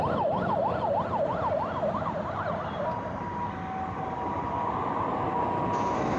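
Fire engine siren in a fast rising-and-falling yelp, about four cycles a second, fading away as the truck drives off into the distance. By about halfway it is nearly gone, leaving faint road noise.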